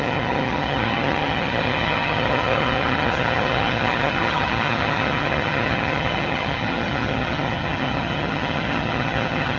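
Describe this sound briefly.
Jet engines of a twin-engine wide-body airliner running on the runway: a steady roar with a thin high whine, growing slowly louder.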